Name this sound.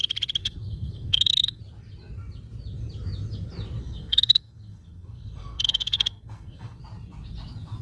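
bulbul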